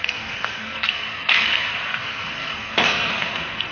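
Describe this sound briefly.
Ice hockey play: hockey sticks and puck clicking and tapping on the ice.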